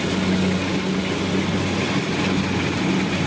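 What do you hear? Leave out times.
Kubota DC70 rice combine harvester running in the field: a steady diesel engine drone.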